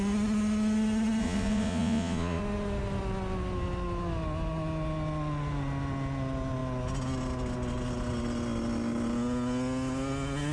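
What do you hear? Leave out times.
Suzuki RM 85 two-stroke dirt bike engine under way, heard from the rider's helmet.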